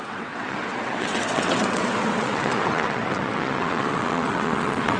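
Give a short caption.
Outdoor street ambience: wind on the microphone and passing road traffic, rising and falling in several swells.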